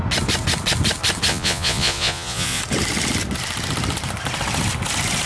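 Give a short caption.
Airsoft electric rifles firing long full-auto bursts.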